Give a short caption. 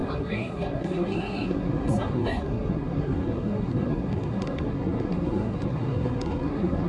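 Steady low road and engine rumble inside the cabin of a moving car.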